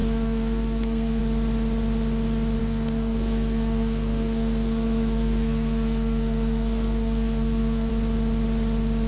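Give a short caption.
Steady electrical hum made of several fixed tones over a faint hiss, with no street or tram sounds.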